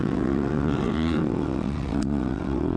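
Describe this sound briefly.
Yamaha dirt bike engine running under way, the pitch rising and falling several times as the throttle is opened and closed.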